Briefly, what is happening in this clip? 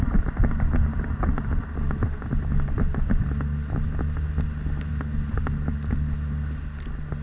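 Sea-Doo 3D jet ski's two-stroke engine running at speed, heard close up from on board with wind rushing over the microphone.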